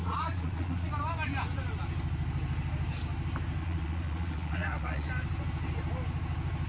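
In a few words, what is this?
engine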